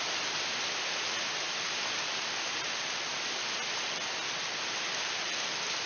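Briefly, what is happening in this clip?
Heavy rain falling steadily, a dense even hiss.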